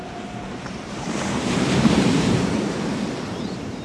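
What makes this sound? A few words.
ocean waves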